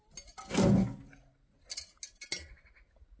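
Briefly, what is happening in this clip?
Shovelfuls of dirt dumped into a steel wheelbarrow.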